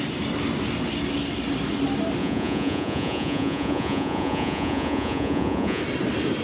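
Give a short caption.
Freight train passing close by.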